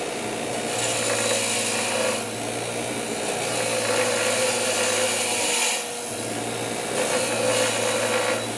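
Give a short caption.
Bench grinder running with a wire wheel scrubbing rust and built-up crud off a brush hog blade bolt: a steady motor hum, with a harsher scratching hiss that swells and eases over and over as the bolt is pressed in and turned against the wheel.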